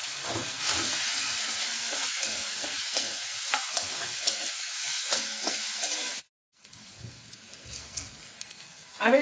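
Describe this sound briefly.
Green chilli, ginger and garlic paste sizzling in hot oil in an aluminium wok while a metal spatula stirs it, with light scrapes and taps of the spatula on the pan.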